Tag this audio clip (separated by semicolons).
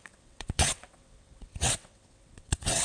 carrot; cook; cooking; cuisine; cutting; eat; eplucher; eplucheur; food; kitchen; knife; legumes; nourriture; organic; peeler; peeling; slicing; vegetable; vegetables